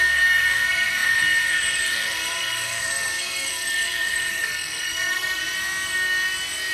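Micro electric RC helicopter in flight: a steady high-pitched whine from its small motor and spinning rotor, with several overtones, shifting slightly in pitch partway through as it manoeuvres.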